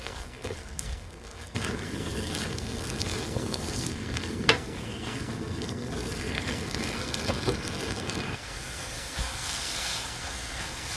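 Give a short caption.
Ground meat sizzling as it is stir-fried in a nonstick frying pan with a wooden spatula.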